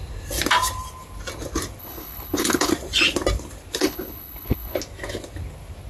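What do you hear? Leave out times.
A metal camping cook pot being handled and packed into a mesh stuff sack.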